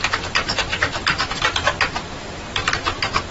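Computer keyboard being typed on, a quick, irregular run of faint key clicks as two-digit numbers are entered cell after cell, each followed by Enter.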